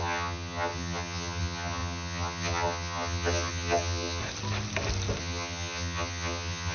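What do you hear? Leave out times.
Diced onion and minced garlic sizzling in hot oil in a nonstick pan, stirred with a cooking spoon that clicks and scrapes against the pan.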